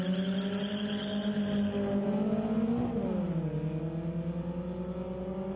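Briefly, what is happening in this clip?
Two drag racing cars launching and accelerating hard down a quarter-mile strip.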